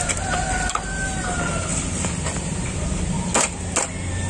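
Flat-blade screwdriver prying at the hub of a radiator cooling fan to free the blade from its motor, giving sharp clicks, two of them close together near the end. A steady low hum runs underneath.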